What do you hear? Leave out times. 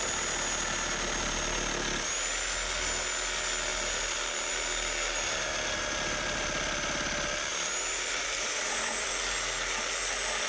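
Chicago Electric reciprocating saw running and cutting through a wooden board.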